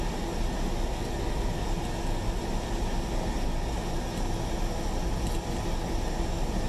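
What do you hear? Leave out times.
Steady road and engine noise inside a moving vehicle's cab: an even low rumble with a faint steady hum underneath.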